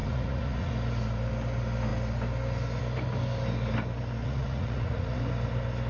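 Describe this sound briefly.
The Isuzu four-cylinder turbo diesel of a 2005 JCB JS160NC excavator runs steadily while the machine works its boom and bucket.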